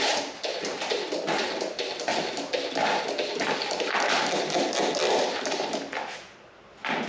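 A busy run of light taps and scrapes, starting with a wooden stir stick working in a plastic cup of mixed epoxy, then handling noise, quietening about six and a half seconds in before one short louder burst.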